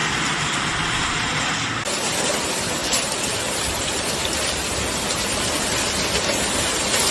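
Heavy rain pouring down in a thunderstorm, a steady dense hiss of rain; the sound turns a little brighter about one and a half seconds in.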